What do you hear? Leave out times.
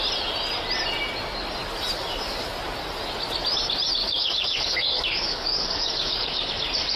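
A chorus of many small birds chirping and singing at once, rapid high chirps overlapping steadily throughout.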